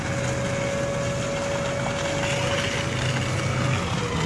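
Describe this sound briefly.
A fire engine's engine running steadily while it drives the pump feeding the hose jet.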